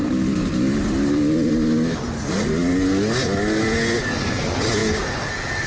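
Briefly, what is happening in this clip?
Yamaha 250 two-stroke dirt bike engine at full race pace, its revs climbing and dropping back over and over as the rider accelerates, shifts and rolls off.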